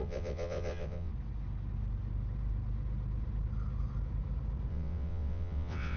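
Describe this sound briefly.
Steady low drone of engine and road noise heard from inside a moving vehicle's cab.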